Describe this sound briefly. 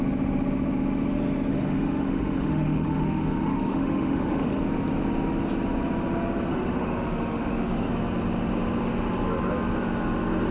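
Tobu 10000 series electric train running, heard from on board: a steady hum and rumble of the running gear on the rails.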